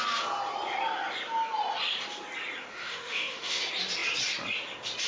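Parrot whistling and chattering: a few short whistles, one of them gliding down, then a string of scratchy chirps and clicks.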